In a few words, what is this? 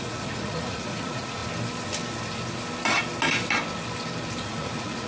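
frying greens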